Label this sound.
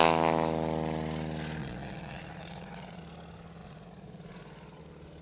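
propeller airplane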